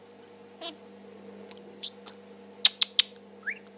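Budgerigar chattering to itself: scattered short clicks and chirps, a quick cluster of sharp ticks about three seconds in, and a brief rising chirp near the end.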